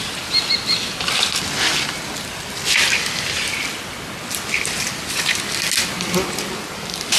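Pine boughs rustling and twigs crackling as needle-covered branches are handled and laid onto a wooden lean-to frame, with a sharp crack about three seconds in and another near six seconds.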